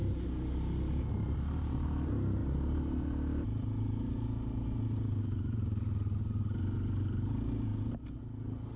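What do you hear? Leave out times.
Kawasaki KLX dirt bike's single-cylinder four-stroke engine running on a trail ride, its note rising and falling with the throttle.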